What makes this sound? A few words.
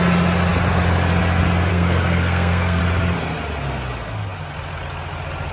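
diesel engine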